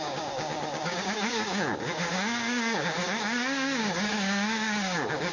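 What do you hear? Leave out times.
Two-stroke chainsaw running under load.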